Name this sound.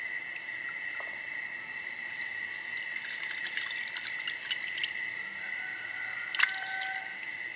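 washing water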